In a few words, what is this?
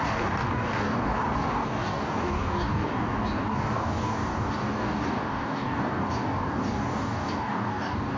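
tram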